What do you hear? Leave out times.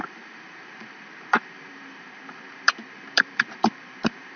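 Computer mouse clicking.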